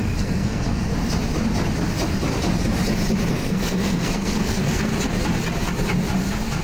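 Steam locomotive pulling out and passing close by: a loud, steady mix of escaping steam and low rumble, with a quick run of sharp exhaust beats, about four a second, through the middle.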